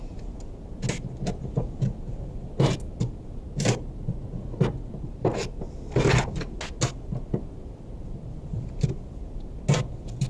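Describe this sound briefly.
Rustling and scraping.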